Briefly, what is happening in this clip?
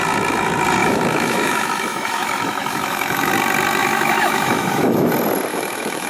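Diesel engine of a JCB 3CX backhoe loader running steadily, with an even engine note throughout.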